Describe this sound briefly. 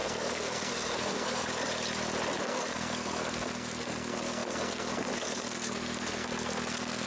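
Water rushing steadily through a mini highbanker's aluminium sluice runs, over the constant hum of an engine running at one speed.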